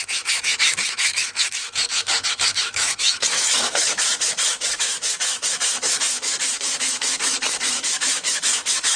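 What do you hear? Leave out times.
Rapid back-and-forth hand rubbing on the cast-metal part of an old hand drill.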